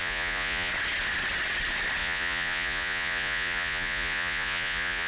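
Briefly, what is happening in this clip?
Snowmobile running at a steady cruising speed, heard from the rider's seat as a constant rushing hiss of wind and engine, with a steady high whine running through it.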